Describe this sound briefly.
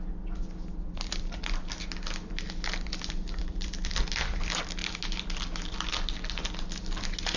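Foil Magic: The Gathering booster pack wrapper being opened and crumpled by hand. A few light clicks come first.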